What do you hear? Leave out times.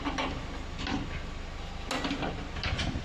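Irregular metallic clicks and knocks as a stainless steel folding table frame is shifted and clamped down onto an aluminium checker-plate floor.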